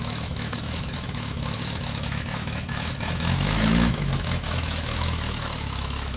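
Robin Hood kit car's engine running, with one brief rev that rises and falls about three seconds in.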